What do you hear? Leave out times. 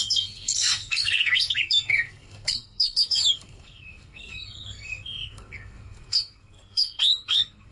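Oriental magpie-robin singing in loud bouts of quick, varied whistles and chattering notes, with short pauses between bouts.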